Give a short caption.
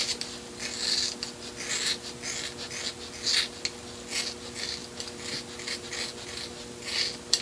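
Scissors cutting through a thick dreadlock at the scalp: a faint, irregular string of short, crisp snips and crunches, over a faint steady hum.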